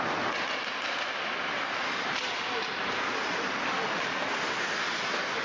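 Ice hockey in play: the steady scraping hiss of skates on the ice, with scattered clicks of sticks and puck, and some voices.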